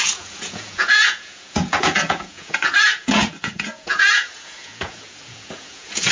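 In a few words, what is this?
chicken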